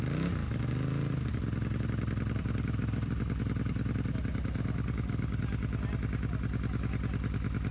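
Motorcycle engine revved briefly a couple of times, then settling into a loud, steady idle with an even pulsing beat.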